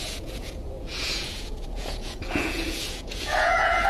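Kittens eating soft food from plates, with faint eating noises. Near the end, a long drawn-out animal call with a slightly falling pitch sounds over it.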